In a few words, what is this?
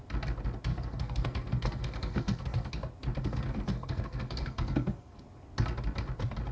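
computer keyboard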